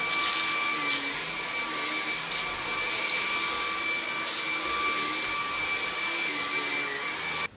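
Hart 20V cordless stick vacuum with a brushless motor, running while it is pushed over an area rug: a steady rush of air with a thin high whine. It stops abruptly near the end, and a single sharp click follows.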